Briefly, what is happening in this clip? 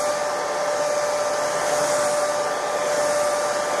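Hair dryer running continuously: a steady rush of blown air with a constant motor whine.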